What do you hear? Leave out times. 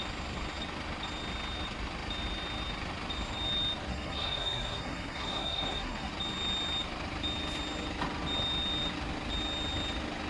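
Warning beeper of a hydraulic under-floor van wheelchair lift sounding while the platform stows: an evenly repeating high-pitched beep over a steady low hum.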